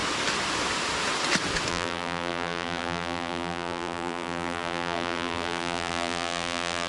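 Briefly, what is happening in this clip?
Waterfall pouring into a pool: a steady, dense rush of falling water.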